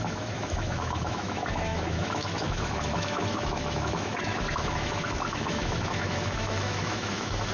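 Khaja dough pastries deep-frying in hot refined oil: a steady bubbling sizzle full of small, irregular crackles.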